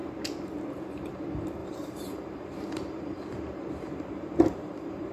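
Someone chewing crunchy food: a few short, crisp crunches, the loudest about three-quarters of the way through, over a steady low hum.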